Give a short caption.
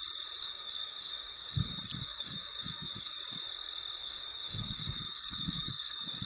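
Crickets chirping: a steady high-pitched trill of rapid, evenly repeated pulses.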